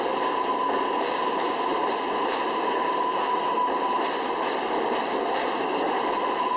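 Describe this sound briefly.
New York City R142A subway train running alongside the platform, wheels clicking over the rail joints.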